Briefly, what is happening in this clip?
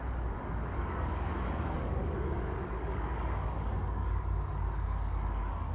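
GEPRC Cinelog 35 ducted cinewhoop drone in flight: its motors and propellers whine, the pitch rising and falling as the throttle changes, over a steady low rumble.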